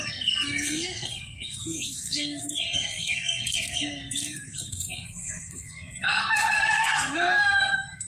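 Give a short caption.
Domestic chickens clucking.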